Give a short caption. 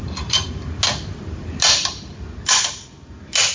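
Hammer blows driving the bearings further into a Mud Buddy mud-motor lower unit housing.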